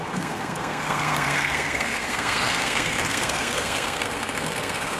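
Model train running along the track close by, its wheels and motor making a rolling rattle on the rails. It grows louder as the train approaches, is loudest around two to three seconds in as it passes, and then eases off.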